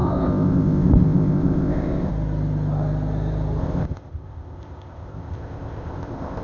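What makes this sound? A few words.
car engine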